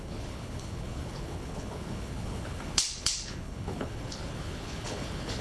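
Battery connector being plugged into the RC truck's power lead: two sharp snaps about a third of a second apart, about two and a half seconds in, followed by a few light clicks.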